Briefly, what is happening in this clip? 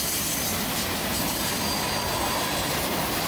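Freight train's tank cars and covered hoppers rolling past on a curve: a loud, steady rumble of steel wheels on rail, with faint wheel-flange squeal from the curve.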